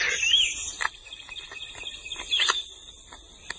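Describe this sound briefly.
Several short, high animal chirps spread through.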